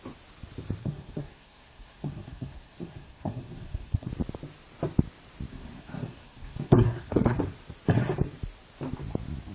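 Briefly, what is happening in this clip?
Irregular knocks and rubbing as gloved hands work the netting and rope on a steel-barred creel frame.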